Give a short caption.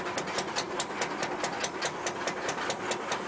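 Roller coaster train climbing a chain lift hill.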